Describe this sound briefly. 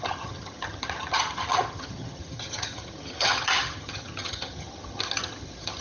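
Hard plastic parts of a 1979 Kenner Imperial Troop Transporter toy clicking and knocking as they are handled and worked apart by hand.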